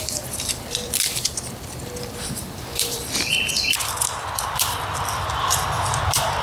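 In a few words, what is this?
twigs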